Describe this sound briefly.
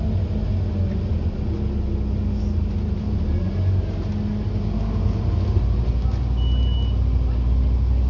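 Scania N230UD OmniCity bus's diesel engine pulling under way, heard from inside the passenger saloon. The engine note rises.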